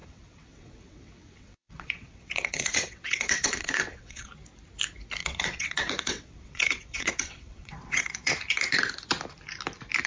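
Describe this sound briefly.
A cat chewing crunchy food close to the microphone.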